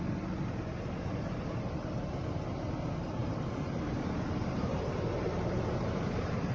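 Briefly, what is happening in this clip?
Diesel engine of a 2009 International ProStar truck idling, loud close to the open engine bay.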